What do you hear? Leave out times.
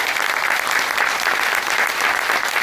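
Sustained applause from a crowd of people clapping hands in a room, a dense, steady patter of many claps.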